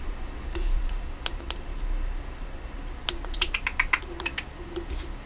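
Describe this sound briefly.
Small sharp clicks from a Leica Q3 camera being handled as its dial and buttons are worked to change settings.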